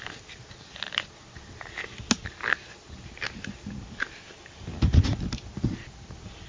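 A cat nuzzling and bumping against the camera, with scattered small clicks and fur rustling on the microphone, and a short run of louder low knocks about five seconds in.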